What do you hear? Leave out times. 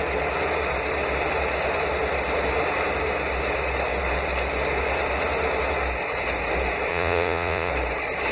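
1969 Ford Econoline 200's V8 running with its valve covers off and the rocker arms exposed, just after an overhaul.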